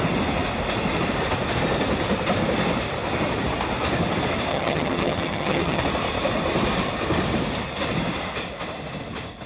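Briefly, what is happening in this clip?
Freight train hauled by an EF66 electric locomotive approaching and passing over a level crossing.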